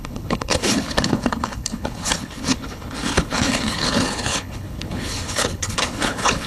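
Stiff rawhide crackling and sinew rasping as the strand is pulled through punched holes and the hide is worked in the hands, right by a clip-on microphone: a run of scratchy rustles and small clicks.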